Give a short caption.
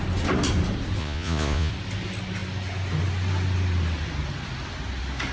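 A low hum with a few knocks.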